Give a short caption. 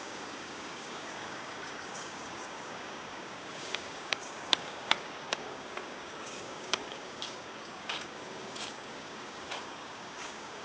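Steady outdoor background noise with a faint, steady high-pitched tone throughout.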